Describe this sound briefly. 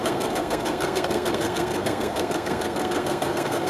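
Brother SQ9130 computerized sewing machine stitching a row of decorative hearts.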